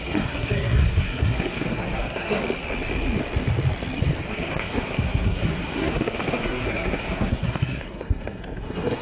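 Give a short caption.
Mountain bike riding down a dirt trail covered in dry leaves: tyres rolling and crunching over leaves and earth, the bike knocking and rattling over bumps.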